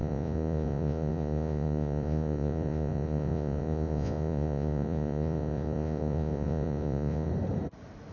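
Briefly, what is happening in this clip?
Steady road and wind noise inside a car driving on a snow-covered highway.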